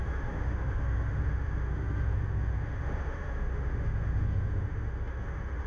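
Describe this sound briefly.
Cabo 40 sportfishing boat's engines running steadily with a deep rumble, water rushing and churning past the stern, and wind buffeting the microphone.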